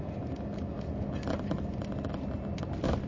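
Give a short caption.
Interior sound of a 2002 MCI D4000 coach from the rear seats.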